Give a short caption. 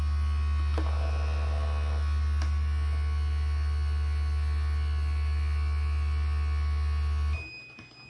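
Portable heat press humming loudly and steadily while it presses, its countdown timer running.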